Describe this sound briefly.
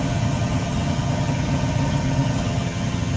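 Diesel engine of a compact loader running steadily at constant speed.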